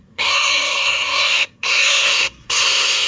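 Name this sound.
otter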